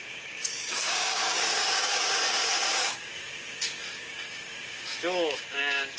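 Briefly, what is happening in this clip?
Electric guitar rig: a click.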